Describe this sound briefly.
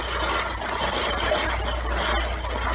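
Rustling of a cloth gift bag and the object inside as small hands feel around in it, over a low steady hum.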